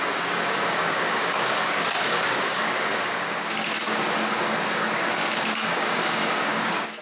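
Light typing on a laptop keyboard: a few scattered groups of soft key clicks over a faint steady hiss.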